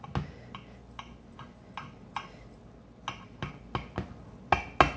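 A metal table knife clicking against a ceramic baking dish as it cuts through baked oat bars, with light, scattered ticks. Near the end the clicks come faster and louder, several a second.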